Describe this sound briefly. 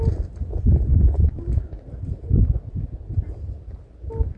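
Mobile phone ringback tone playing from the phone's speaker while a call waits to be answered.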